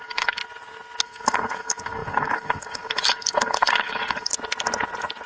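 Small screws being driven back into the plastic handle of a self-igniting propane torch with a screwdriver: scattered light clicks and scraping of the driver in the screw heads and the housing being handled, with one sharper click about two and a half seconds in. A faint steady hum lies underneath.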